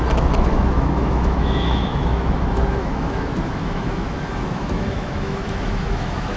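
Steady engine and road rumble inside the cabin of a Mahindra TUV300 SUV driving through city traffic, with a short high-pitched beep about one and a half seconds in.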